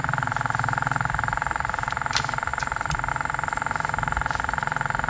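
A steady mechanical hum with a whine, like a small electric motor running without change, with a faint click about halfway through.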